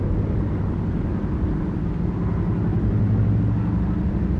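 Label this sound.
airplane engine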